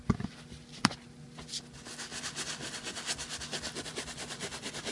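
A stiff brush scrubbing a heavily soiled leather car seat with quick, even back-and-forth strokes, starting about one and a half seconds in. The strokes work leather cleaner and steam into the grime. A few knocks and a sharp click come before the scrubbing.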